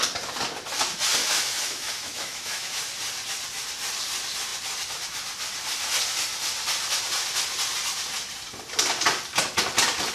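Carapils malt pouring from a bag into a cooler mash tun: a steady hiss of falling grain for about eight seconds. It gives way to fast, crackly rustling near the end.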